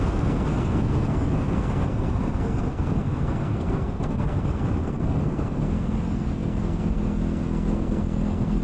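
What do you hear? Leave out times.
Honda VFR800 Interceptor's V4 engine pulling through the gears.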